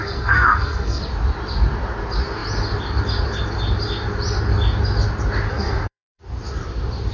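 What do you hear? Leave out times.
Small birds chirping continuously in short high notes.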